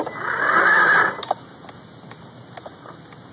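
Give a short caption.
Axial SCX10 RC crawler's electric motor and gear drivetrain whining in on-and-off bursts of throttle as it churns through mud.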